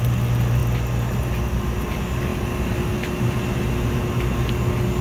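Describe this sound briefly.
Steady low hum with a few faint ticks over it.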